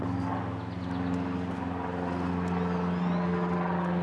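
A steady engine drone, a low hum with its overtones held at constant pitch, slowly growing louder; a single sharp click sounds just after the start.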